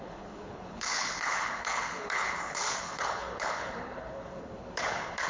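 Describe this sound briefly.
Several people practising hand claps with stretched, pressed fingers, in irregular overlapping runs with a couple of short pauses. Many of the claps have a bright, ringing pitch.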